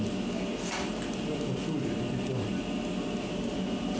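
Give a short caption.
Steady hum of operating-room equipment during an ankle arthroscopy, with a couple of light clicks.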